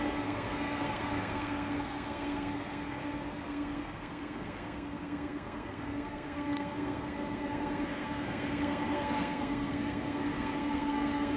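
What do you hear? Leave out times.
Boeing 747-400F cargo jet's four turbofan engines whining steadily at low power.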